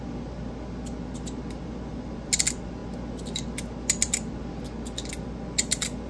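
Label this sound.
fidget toy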